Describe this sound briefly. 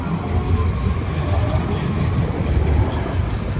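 A tram passing close by, its wheels rumbling on the rails.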